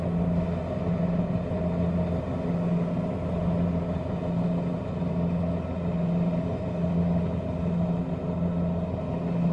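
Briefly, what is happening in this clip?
Kubota DC-70 rice combine harvester's diesel engine running steadily as it harvests, with a regular pulsing throb in its low note.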